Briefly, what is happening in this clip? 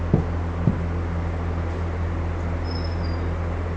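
A steady low hum.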